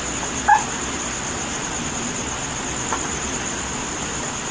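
Whiteboard marker writing on the board, giving one short squeak under a second in and a fainter one about three seconds in, over a steady high-pitched drone.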